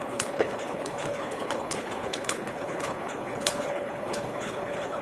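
Plastic deco mesh crinkling in light, irregular clicks and ticks as it is rolled and scrunched by hand, over a faint steady hum.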